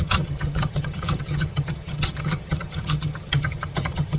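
Computer keyboard typing: a quick, uneven run of faint key clicks.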